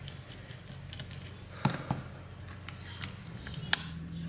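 Plastic housing of an Aspera F28 flip phone clicking and snapping as it is pried apart by hand: small ticks throughout, two sharp clicks about two seconds in and the loudest snap near the end.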